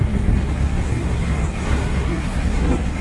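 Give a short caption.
Steady engine drone and road noise from a moving vehicle as it is driven along the road, low and continuous with no change in pace.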